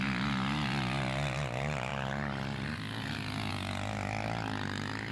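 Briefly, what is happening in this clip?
ATV quad engines revving hard under full throttle up a steep dirt hill climb, the pitch rising and falling as the rider works the throttle.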